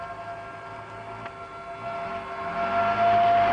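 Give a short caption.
A car drives past.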